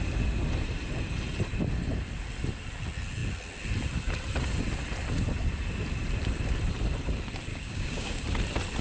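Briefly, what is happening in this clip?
Mountain bike rolling down a dirt singletrack: tyre and trail rumble with the bike's rattles and clicks, and a ratcheting rear freehub buzzing while the rider coasts, with wind on the microphone.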